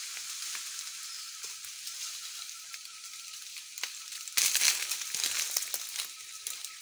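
Leaves and twigs rustling and crackling in dense forest undergrowth, loudest in a burst of dense crackling about four and a half seconds in that lasts a second or two, over a steady high hiss.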